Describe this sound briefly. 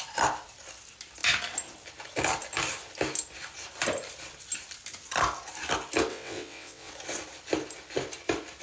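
Chunks of hardened baking soda being bitten and crumbled: a long run of crisp, irregular crunches that come in clusters with short pauses between them.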